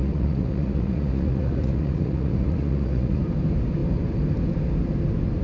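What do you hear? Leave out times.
Steady low drone inside the cabin of an Airbus A320 airliner standing with its engines idling, the engines and cabin air system running unchanged throughout.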